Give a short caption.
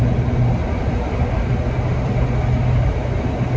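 A vehicle engine running steadily while driving, over road rumble.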